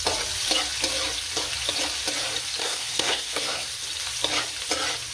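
Sliced ginger sizzling in hot oil in a metal wok, stirred with a metal ladle that scrapes and clicks against the pan about twice a second.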